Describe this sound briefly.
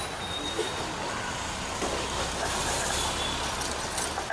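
Street sounds.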